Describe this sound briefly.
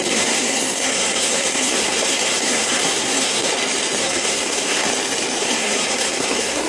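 Stick welding arc burning a 1/16-inch 6013 rod on thin steel exhaust tube.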